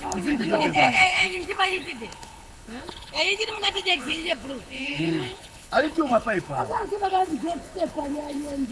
Sebungwe River Mouth, Binga, Zimbabwe - Near the fishpond of the Tuligwasey Women
Ambience at our arrival near the new fishpond build by the Tuligwazye Women's Group. Zubo Trust has been supporting the women in this new project.
24 May 2016